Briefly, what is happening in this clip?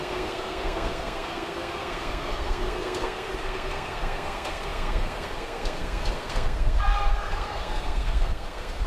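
Keihan 2200-series electric train pulling out and accelerating away over the rails, its traction motors humming and slowly rising in pitch as it gathers speed.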